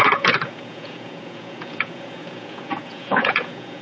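Short clicks and clatter of small hard objects being handled: two sharp clicks right at the start, a faint tick about two seconds in, and another brief clatter near the end.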